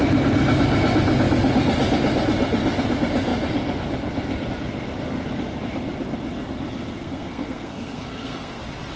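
CSX double-stack intermodal freight train's cars rolling past on the rails with a steady rumble, growing fainter over the second half as the train draws away.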